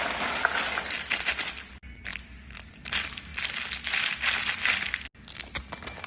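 Crinkly plastic wrappers rustling and crackling as hands rummage through a box of wrapped treats and tear one open. The crinkling comes in bursts with short pauses between.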